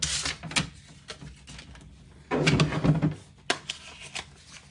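Hard plastic graded-card slabs being handled and shuffled: a rustling scrape at the start, another around the middle, and a few sharp clacks.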